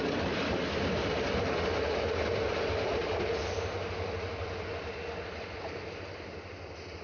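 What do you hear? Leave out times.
Passenger coaches passing at close range, their wheels rumbling and clattering over the rails.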